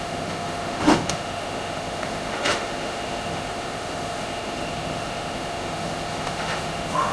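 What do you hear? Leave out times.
Steady hum and hiss on an old VHS-dubbed sound track.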